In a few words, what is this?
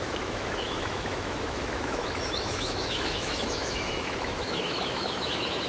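birds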